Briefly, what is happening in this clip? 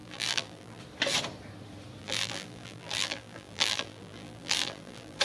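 Hand socket ratchet clicking in short bursts as it is swung back and forth to spin off a rusty nut on the steering knuckle, which is turning freely now that it has broken loose.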